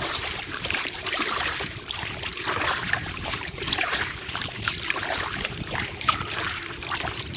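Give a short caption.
Kayak paddle strokes splashing and water lapping against the hull.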